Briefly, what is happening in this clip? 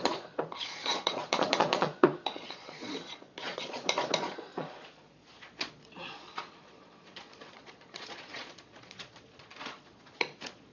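A metal utensil stirring thick buttercream icing in a ceramic bowl, clinking and scraping against the bowl's sides in repeated bursts.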